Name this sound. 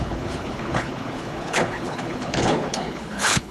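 construction machinery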